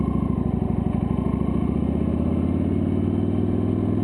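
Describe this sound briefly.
Victory High Ball motorcycle's 106-cubic-inch V-twin engine running on the move, recorded up close from the handlebars.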